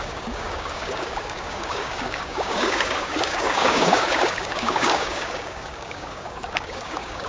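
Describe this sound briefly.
Small waves sloshing and splashing around a waterproof camera held at the waterline as it dips in and out of the water.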